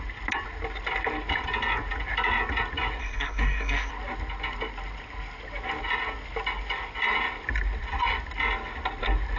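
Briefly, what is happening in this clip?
Water rushing along the hull of an S2 9.1 sailboat under sail, with gusty low rumbles throughout.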